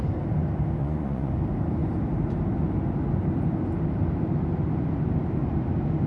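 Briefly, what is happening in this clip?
Steady airliner cabin noise in flight: the low drone of the engines and rushing air.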